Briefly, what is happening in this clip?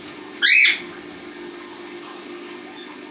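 Cockatiels calling.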